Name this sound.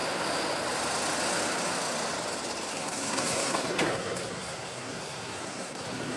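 truck engine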